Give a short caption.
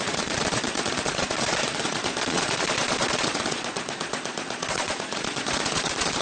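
Machine guns firing long bursts of automatic fire, one running into the next almost without a break, with only brief dips in the shooting.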